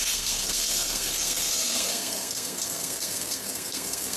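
Shower running: a steady spray of water hissing down inside a shower cubicle.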